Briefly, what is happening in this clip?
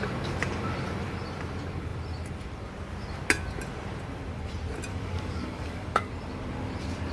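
A metal saucepan and stacked plates being handled and packed in a cardboard box.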